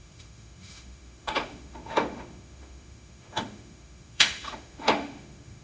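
Five sharp metallic clicks at uneven spacing, in the middle and later part, from a wrench being worked on the pinch-roller adjustment bolts of a Glass Master duct-board grooving machine.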